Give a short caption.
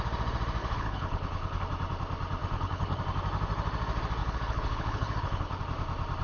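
Honda CBR500R's parallel-twin engine running at low speed.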